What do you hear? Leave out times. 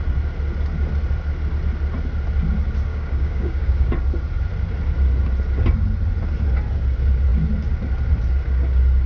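A 4x4 off-road vehicle's engine running at low speed as it crawls along a rocky dirt trail. A steady deep drone is broken by a few sharp knocks.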